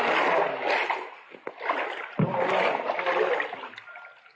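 Floodwater sloshing and splashing in surges as a person wades through a flooded house, about one surge a second, with a single sharp knock about two and a half seconds in.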